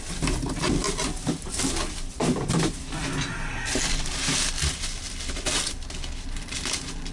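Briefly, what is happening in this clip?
Bubble wrap crinkling and rustling as it is pulled from a card box and unwrapped from a packaged trading card.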